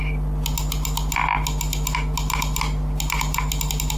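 Side buttons of a Pulsar X2 Mini Wireless gaming mouse clicked repeatedly in quick runs of crisp clicks, several a second, beginning about three-quarters of half a second in.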